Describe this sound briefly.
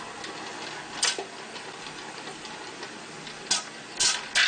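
Electric stirring popcorn popper running with a steady hum.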